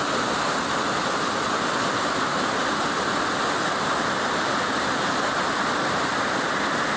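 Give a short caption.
Vloman Kill's first falls: water pouring over rock and churning at the foot of the falls in a loud, steady rush.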